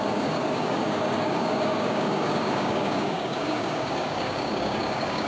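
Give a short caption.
Sterling L8500 dump truck's diesel engine running as the truck moves backward.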